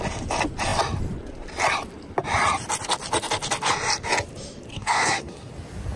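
Kitchen knife sawing through raw cow tail, fat and cartilage, in a series of short rasping strokes about every half second to a second, the blade scraping on a wooden cutting board, over a low rumble.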